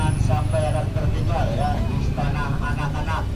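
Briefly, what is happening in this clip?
Low engine and road rumble of an open-sided park tour bus driving along, heard from on board.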